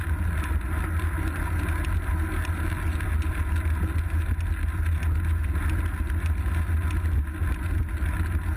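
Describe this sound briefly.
Steady, loud, deep rumble of wind and road vibration picked up by a GoPro Hero 2 mounted on a bicycle's seat post while the bike rolls along a paved road.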